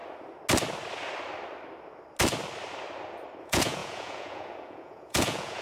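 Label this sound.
rifle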